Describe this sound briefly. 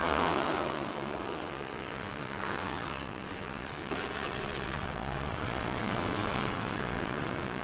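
Motorcycle engine running with passing road traffic; the engine tones rise and fall several times.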